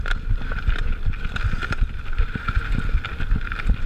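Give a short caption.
Mountain bike riding over rough forest singletrack, heard through a chest-mounted GoPro: wind buffeting the microphone, with a constant rattle and knocking of the bike over the trail and a steady high-pitched whine.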